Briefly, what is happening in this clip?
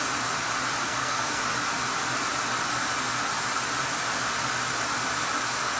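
Steady hiss with a faint low hum, the background noise of the running Tormach 15L slant lathe.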